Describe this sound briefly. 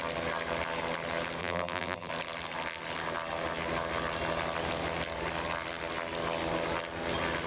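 Two-bladed light helicopter hovering low overhead: a steady, unbroken drone of rotor and engine with several constant tones.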